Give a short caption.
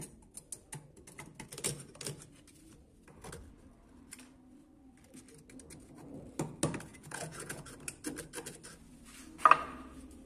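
Handling sounds from small metal oil-lamp parts on a wooden workbench: scattered clicks, taps and scrapes.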